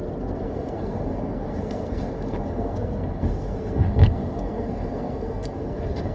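Steady low rumble inside a car, with scattered small clicks and rustles from a snack pouch being handled, a soft low thump about four seconds in, and a brief louder rustle near the end.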